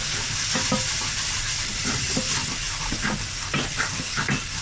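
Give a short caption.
Hot milk sizzling into a butter-and-flour roux in a stainless-steel saucepan while a wooden spatula stirs and scrapes the pan.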